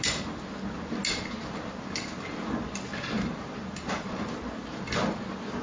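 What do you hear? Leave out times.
Arçelik front-loading washing machine tumbling a wet, sudsy load in its wash phase: water and laundry sloshing in the turning drum.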